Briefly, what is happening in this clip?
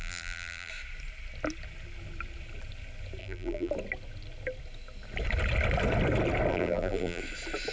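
Scuba diver's breathing through a regulator, heard underwater.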